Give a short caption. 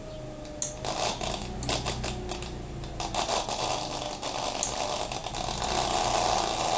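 A 200 W electric-scooter hub motor spinning its wheel with a low steady hum, scattered clicks and rattles throughout.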